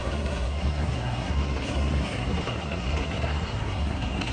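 A low, steady rumble of an engine or motor running in the background.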